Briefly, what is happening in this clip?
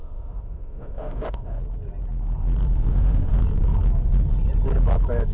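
Car driving on a snow-covered road, heard from inside the cabin.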